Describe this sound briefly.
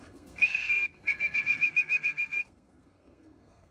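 A loud high-pitched whistle: a short held note.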